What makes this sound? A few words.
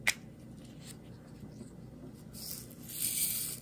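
beads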